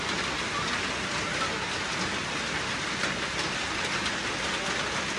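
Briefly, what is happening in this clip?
Rain falling steadily, an even dense hiss with no break.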